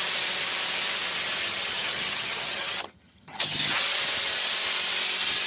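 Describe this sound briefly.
Electric pressure washer running, its pump motor humming steadily under the loud hiss of the water jet spraying onto the car's body.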